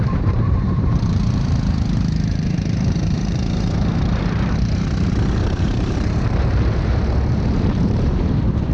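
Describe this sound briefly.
Go-kart engine running hard, heard from on board the kart, its pitch dropping and climbing again as the kart brakes and accelerates through the corners, over a steady rush of wind and track noise.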